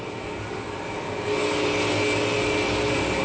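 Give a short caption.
Live electroacoustic improvisation of field recordings and processed radio: a dense noise drone with a low hum and a thin high whistle.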